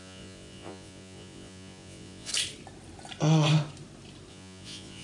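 Raw egg being separated by hand over a bowl: faint handling with a sharp click about two and a half seconds in, and a brief wordless vocal sound from the person around three and a half seconds in.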